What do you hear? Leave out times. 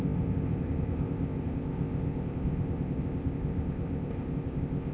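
Steady cabin noise of an Airbus A320-214 in flight, its CFM56 engines and the airflow heard from a window seat over the wing, with a faint steady hum running through it.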